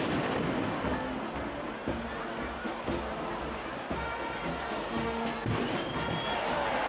Zürich, Bellevue, Schweiz - Böllerschüsse
Die Zünfte treffen bei dem Sechseläuteplatz ein. Volk, Böllerschüsse.
Sechseläuten ist ein Feuerbrauch und Frühlingsfest in Zürich, das jährlich Mitte oder Ende April stattfindet. Im Mittelpunkt des Feuerbrauchs steht der Böögg, ein mit Holzwolle und Knallkörpern gefüllter künstlicher Schneemann, der den Winter symbolisiert.
Zürich, Switzerland, 18 April